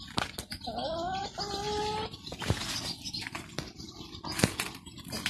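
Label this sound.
chicken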